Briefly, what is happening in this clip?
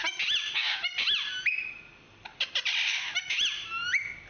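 Pet Alexandrine parakeets calling in harsh, squawky bursts mixed with short rising whistled notes. The calls come in about four spells with short pauses between.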